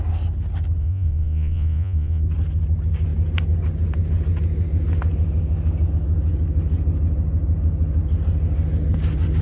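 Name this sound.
rumble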